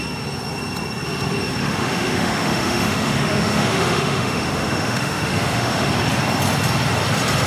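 Low rumble of motor traffic, growing louder about a second in and then holding steady, with a faint steady high-pitched whine above it.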